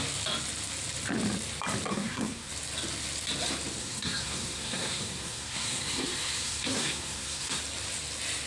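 Prawns and petai frying in sambal in a metal wok with a steady sizzle, while a metal spatula scrapes and clacks against the wok as the food is stirred and tossed. The scraping is loudest about one to two seconds in.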